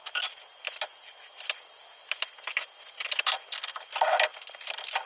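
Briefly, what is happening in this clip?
Metal lathe running with a steel workpiece spinning in its chuck while a twist drill in the tailstock bores into it, a steady machine sound with several thin steady tones.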